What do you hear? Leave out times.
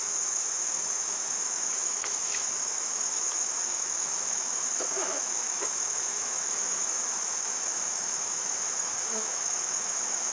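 Steady, high-pitched chorus of insects, with a couple of faint knocks as wooden hive boxes are handled.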